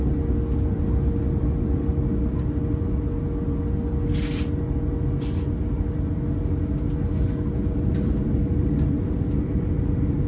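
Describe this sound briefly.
Passenger train running, heard from inside the carriage: a steady low rumble with a constant hum.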